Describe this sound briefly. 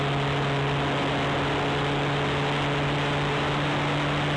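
Swift 40 model plane's .46 nitro glow engine running steadily at flying speed, very loud and close from the wing-mounted camera, holding an even pitch over a dense hiss of rushing air.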